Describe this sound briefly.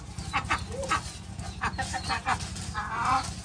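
A chicken clucking in short repeated calls.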